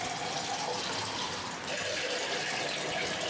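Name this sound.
background noise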